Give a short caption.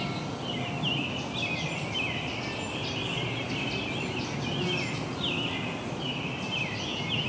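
A dense chorus of birds chirping: many short, rapid, overlapping chirps with no pause, over a steady low background hum.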